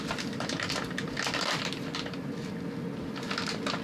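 Wrapping paper rustling and crinkling in a pet monkey's hands as it picks at and tears open a gift, with one sharper crackle about one and a half seconds in.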